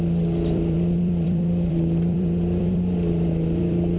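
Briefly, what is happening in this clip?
Mitsubishi Pajero engine revving hard under load on a steep climb.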